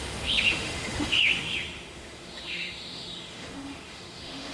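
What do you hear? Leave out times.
Flying insects buzzing in a faint, steady hum.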